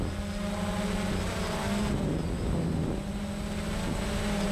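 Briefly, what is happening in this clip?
Multirotor drone's electric motors and propellers whining loud and close, heard from the drone itself, the pitch wavering up and down with throttle as it flies fast and low.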